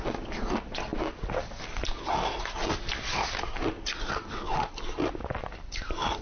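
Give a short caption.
Crunching and chewing of frozen passion fruit ice in the mouth: a rapid, unbroken run of crisp crunches as the ice is bitten and ground.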